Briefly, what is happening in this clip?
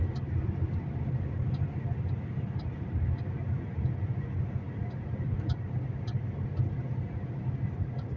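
Steady low drone of a truck's engine and road noise heard from inside the cab while driving through a road tunnel, with scattered faint clicks.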